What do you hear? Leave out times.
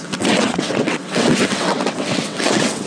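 Handling noise from a phone held and moved in the hand: rustling and shuffling with scattered knocks.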